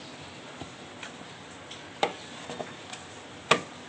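Bread dough being kneaded by hand in a plastic bowl: a few sharp thumps of the dough knocking against the bowl, the loudest two about two seconds in and near the end.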